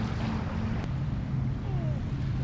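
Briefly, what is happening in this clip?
Shallow surf washing over the beach, with wind rumbling on the microphone.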